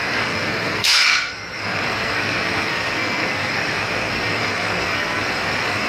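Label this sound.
dumbbell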